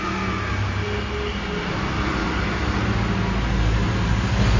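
Road traffic: a motor vehicle running with a low rumble that slowly grows louder.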